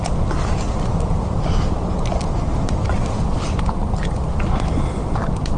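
Spoon scraping scrambled egg out of a metal pan into a wooden kuksa: faint, scattered clicks and small scrapes.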